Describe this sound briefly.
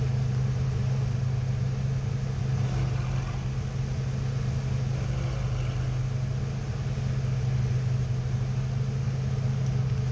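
Lamborghini Gallardo V10 idling steadily: a loud, even low drone with no revving.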